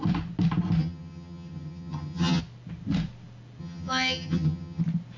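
Irregular knocks and clunks of a gaming chair's backrest and parts being handled and fitted during assembly, over a steady low hum. A short vocal sound comes just before four seconds in.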